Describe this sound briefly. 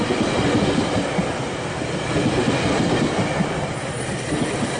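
GO Transit bilevel commuter coaches rolling past close by, wheels clacking over rail joints.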